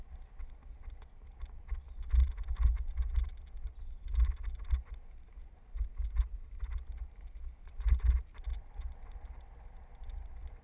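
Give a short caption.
Wind rumbling and buffeting on a helmet-camera microphone while riding a bike on a dirt trail, rising and falling in gusts, with scattered knocks and rattles from the bike and tyres going over bumps.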